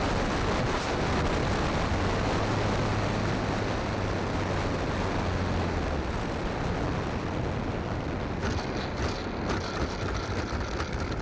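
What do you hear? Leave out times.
Model airplane in flight heard through an onboard keychain camera's microphone: a loud rush of wind over the mic mixed with the steady drone of the propeller motor, which shifts pitch a few times.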